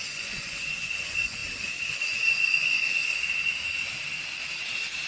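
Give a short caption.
Steady high turbine whine with hiss from a B-1B Lancer running on the ground.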